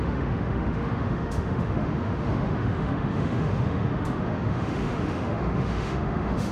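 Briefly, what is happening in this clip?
Freight train of container cars rolling across a steel truss railroad bridge: a steady, loud rumble and rattle of wheels on rail.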